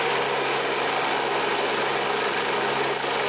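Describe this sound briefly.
Agusta A109 twin-turbine rescue helicopter hovering close by: a steady high turbine whine over the thrum of the main rotor, unchanging in level.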